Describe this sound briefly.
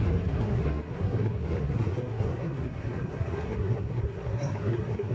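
Double-stack container well cars of a freight train rolling past: a steady rumble of steel wheels on the rails with clicking as the wheels pass over rail joints.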